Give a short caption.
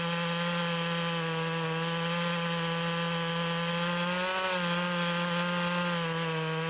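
G444 clone chainsaw (a copy of the Stihl MS 440) running flat out while cutting a big green hardwood log on a 36-inch bar with full-chisel chain.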